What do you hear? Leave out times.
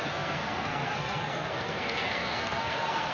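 Large stadium crowd noise.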